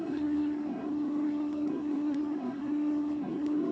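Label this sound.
machine hum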